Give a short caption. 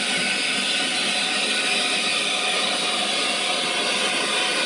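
Steady hiss of steam from a WD Austerity 2-10-0 steam locomotive as it draws slowly alongside the platform.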